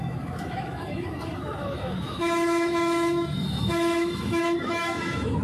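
A horn sounding at one steady pitch: one long blast of about a second, then three or four short toots, over steady background noise.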